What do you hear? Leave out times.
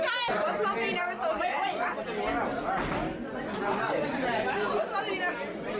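Overlapping chatter of several voices talking at once, with no single voice standing out.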